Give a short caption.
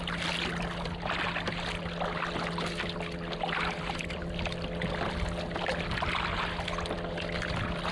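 Water splashing and lapping along a kayak's hull as it is paddled across choppy open water, with short splashes throughout.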